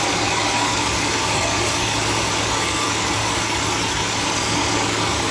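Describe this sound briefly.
Homemade bandsaw sawmill running steadily, its blade cutting through a teak log.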